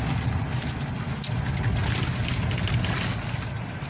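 Steady low rumble inside a car cabin while driving: engine and tyres on a concrete road, with a few faint light clicks.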